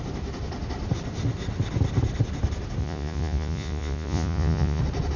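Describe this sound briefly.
Coloured pencil scratching across drawing paper in quick, short, repeated strokes.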